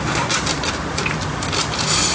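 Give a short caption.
Golden retriever puppy licking and gnawing an ice cube on the floor: faint, scattered clicks and crunches that come in small clusters, over quiet room tone.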